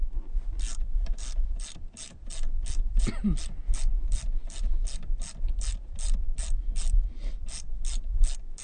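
Ratchet wrench clicking in a steady run, about three clicks a second, as it works the 14 mm bolt on the emergency brake cable bracket, over a low steady hum.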